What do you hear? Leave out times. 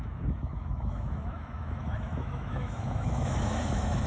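Wind buffeting a phone's microphone, a steady low rumble.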